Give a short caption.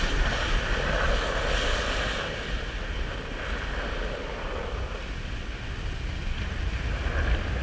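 Dog sled runners sliding over snow as a dog team pulls the sled, with wind rumbling on the microphone.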